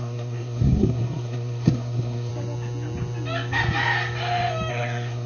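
A rooster crows once, about three and a half seconds in: a long call whose pitch bends down at the end. Before it come a few low thumps of boxed goods being handled and set down, the loudest about half a second in, over a steady low hum.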